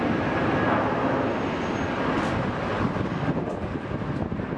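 Airbus A320-200 jet engines at takeoff thrust during the takeoff roll: a steady noisy rumble, loudest about a second in, with wind buffeting the microphone.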